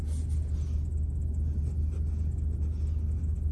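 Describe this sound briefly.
Pen scratching as it writes on notebook paper, faint against a steady low rumble.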